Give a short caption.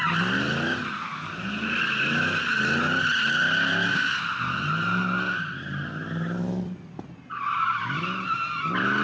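BMW E30 drift car sliding in continuous drifts: tyres squealing steadily over an engine revving up and down in quick rises and falls.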